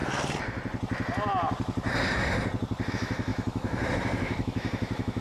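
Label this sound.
breathing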